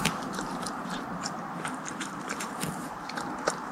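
Border Collie puppy chewing and gnawing on a grass stalk: irregular small crunches and clicks, several a second.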